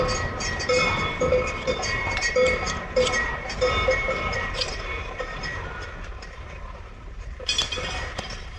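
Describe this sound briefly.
Cowbells clanking irregularly, each strike ringing with a bright metallic tone.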